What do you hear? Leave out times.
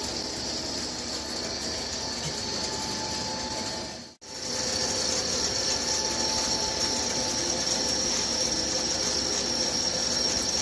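CNC vertical turning lathe turning a large forged gear blank with a carbide insert: a steady machine-and-cutting noise carrying high steady tones.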